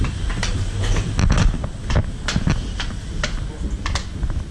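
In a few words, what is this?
footsteps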